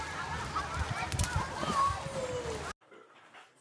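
Many children's voices shouting and squealing at a busy swimming pool, over a steady wash of pool noise and low thumps; it cuts off suddenly about three seconds in.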